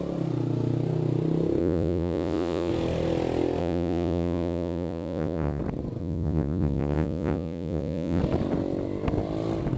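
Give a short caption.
Suzuki LT-Z250 quad's single-cylinder four-stroke engine running and revving up and down as the quad is ridden around and slid on snow.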